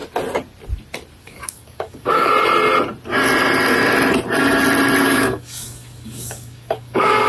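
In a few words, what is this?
cutting machine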